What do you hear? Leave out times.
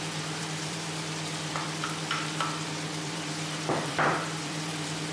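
Chorizo, bacon and frozen courgette sizzling in a non-stick wok over high heat, with a steady low hum underneath. A wooden spatula knocks against the pan a few times.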